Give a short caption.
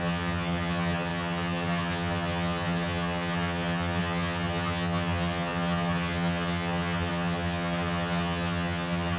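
KYMCO Racing 150 scooter's single-cylinder four-stroke engine idling steadily with an even note, running so the alternator charges the battery.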